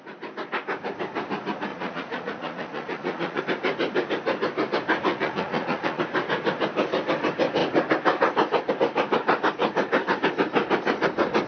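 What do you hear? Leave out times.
BR Class B1 4-6-0 steam locomotive's two-cylinder exhaust chuffing in a fast, even rhythm as it hauls a five-coach train.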